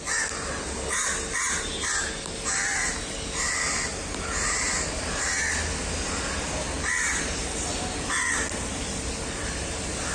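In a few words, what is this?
bird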